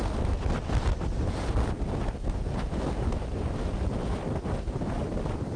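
Strong supercell outflow wind blasting the microphone, a loud low rumble that swells and eases in gusts.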